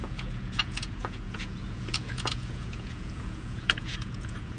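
Irregular sharp metallic clicks from a sailboat roller furler's ratchet (clicker) mechanism being worked, over a steady low mechanical hum.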